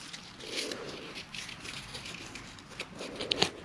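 Thin cardboard strips rustling and scraping against each other in the hands while a metal paper brad is worked through their holes, with a few small clicks near the end.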